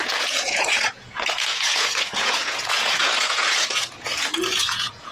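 Aluminium foil crinkling and crackling in repeated bursts as it is peeled open and pulled off a grilled milkfish.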